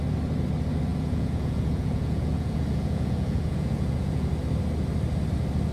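Aircraft engine droning steadily, heard from inside the cabin as a loud, even low hum.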